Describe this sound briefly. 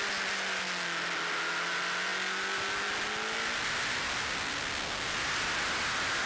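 Honda CBR600RR's inline-four engine running at speed on a race track, under heavy wind rush on the bike-mounted microphone.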